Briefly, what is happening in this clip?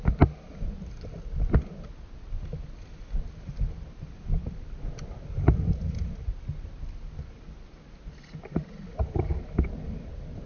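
Rumbling wind and handling noise on a player-worn camera microphone, with several sharp knocks and clicks.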